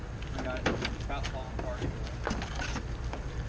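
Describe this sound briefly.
Steady hum of an idling vehicle engine under distant men's voices.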